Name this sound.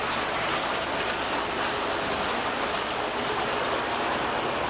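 water and wind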